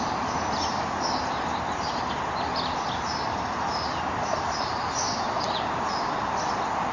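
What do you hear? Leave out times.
Small songbirds chirping in quick, repeated short notes over a steady rush of flowing creek water.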